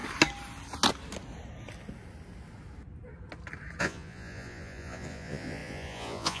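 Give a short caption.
Skateboard grinding along the steel edge of a skatepark box.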